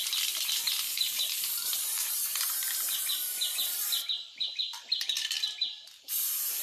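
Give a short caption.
Aerosol spray paint can spraying onto a metal engine casing in long hisses.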